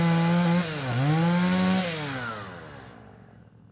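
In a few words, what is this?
chainsaw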